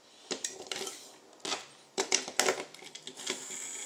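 A battery is clicked into a small plastic toy-train drive unit, giving a run of sharp plastic clicks and rattles. About three and a half seconds in, its small electric motor starts running with a steady high whine as the wheels spin.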